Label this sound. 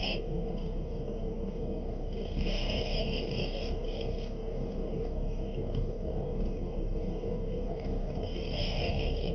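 fishing reel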